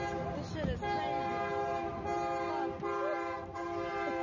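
Locomotive air horn blowing a steady chord of several tones in long blasts, with short breaks between them. A person's voice is faintly underneath.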